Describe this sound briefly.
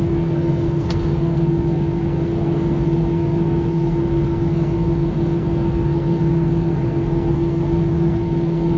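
Steady cabin drone inside an Airbus A320 on the ground, its engines at idle, with a constant low two-tone hum.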